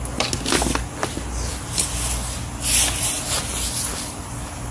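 A few light clicks and a brief rustle about three seconds in, as the damaged shift cable of a Pinion gearbox is handled and worked out of its black housing by hand.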